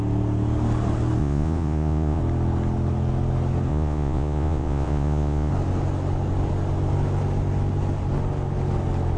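Ducati Monster 620's air-cooled L-twin engine running at a steady highway cruise, heard from the rider's seat.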